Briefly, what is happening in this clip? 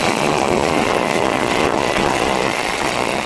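Steady rushing noise of a bicycle ride: wind on the microphone and tyres rolling on pavement.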